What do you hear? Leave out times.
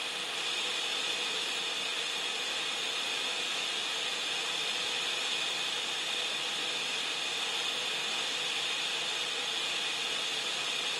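Steady, unchanging hiss of analog television static (white noise).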